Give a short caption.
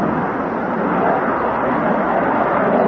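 Jet noise from a fighter jet flying aerobatic manoeuvres close overhead: a steady, even rush with no sharp rise or fall.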